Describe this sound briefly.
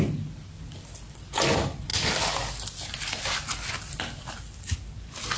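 Thick crunchy slime being pressed, squeezed and folded by hand, giving sharp sticky pops and crackles as trapped air bursts.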